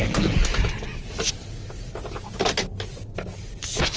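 Scattered knocks, clicks and rustling of someone moving about in a truck cab, with one sharp click near the end. The engine is not running.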